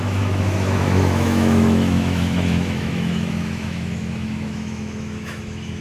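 A motor vehicle's engine hum passing by: it grows louder to a peak about one and a half seconds in, then slowly fades.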